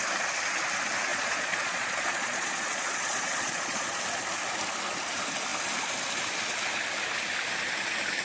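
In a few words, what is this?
water outflow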